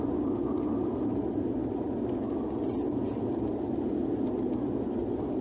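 Steady rumble of a car driving at speed on an asphalt road: tyre and engine noise, with two brief faint hisses about halfway through.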